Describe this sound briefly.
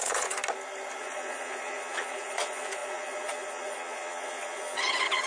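Scattered metallic clunks, knocks and scrapes of a new steel leaf spring being handled and offered up into its shackle and hanger.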